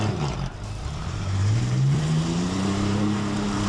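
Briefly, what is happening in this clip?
Demolition-derby minivan engines revving.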